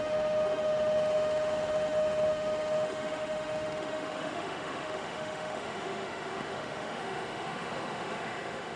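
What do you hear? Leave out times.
A PESA EN99 electric multiple unit pulling away.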